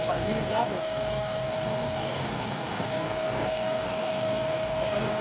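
Vacuum cleaner running with a steady whine, sucking cleaning solution out of car upholstery.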